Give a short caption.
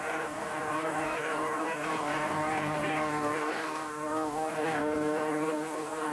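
A fly buzzing loudly and without a break, its nasal pitch wavering slightly as it moves about.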